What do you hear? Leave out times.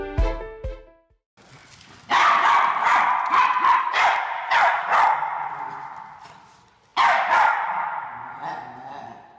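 Norfolk terriers barking in loud volleys of rapid, sharp barks, five bouts with short pauses between them.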